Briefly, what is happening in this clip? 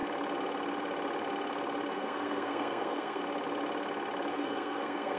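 Film projector running during transfer of a silent home movie: a steady mechanical whir with constant motor tones and no change throughout.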